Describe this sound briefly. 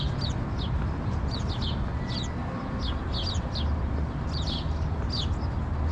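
Low rumble of city traffic.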